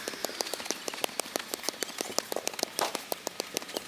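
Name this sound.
rain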